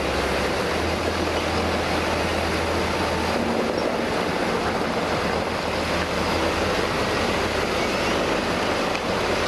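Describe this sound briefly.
Valtra T-series tractor's diesel engine running steadily.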